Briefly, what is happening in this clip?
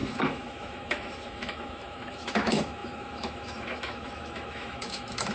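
Scattered light clicks and taps as a metal Z-probe touch plate is handled, set down on the wooden workpiece and its clip fastened to the router bit.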